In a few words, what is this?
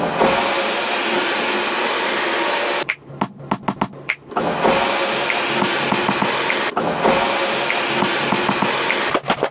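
sunroof motor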